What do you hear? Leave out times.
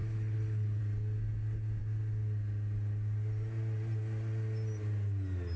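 Street sports bike's engine revved hard and held at high revs for long stretches, dipping and rising again several times, as the bike works on hard field soil.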